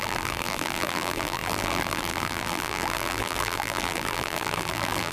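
Running water, a steady rushing and trickling like a stream or waterfall.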